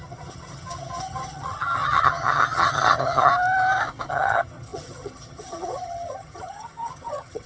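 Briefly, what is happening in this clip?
Backyard chickens clucking and calling.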